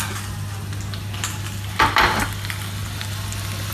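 A cast iron skillet is set down on the benchtop with two quick knocks about two seconds in. Under it runs a faint sizzle of the potato base still cooking in the hot pan, and a steady low hum.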